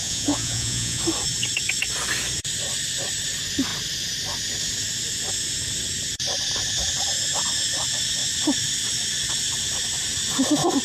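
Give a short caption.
Steady high-pitched chorus of insects.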